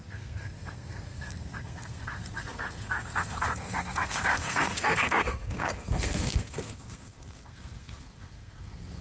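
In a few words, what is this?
dog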